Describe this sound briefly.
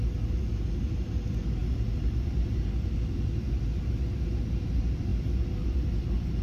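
Cabin noise of a Boeing 737-800, with its CFM56-7B engines and airflow making a steady loud rumble through final approach, touchdown and the runway roll.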